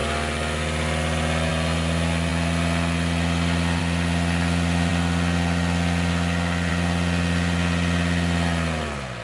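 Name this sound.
paramotor engine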